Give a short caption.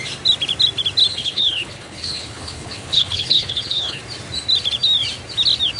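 Javan grey-throated white-eye (opior jawa) singing.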